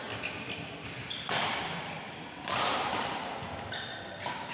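Badminton rally: rackets hitting a shuttlecock three times, a second or two apart, each sharp hit echoing in a large hall, with short high squeaks from shoes on the court between them.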